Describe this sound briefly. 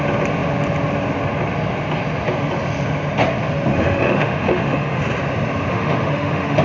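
Diesel engine of a hydraulic excavator fitted with a log grapple running steadily as it lifts logs from a truck.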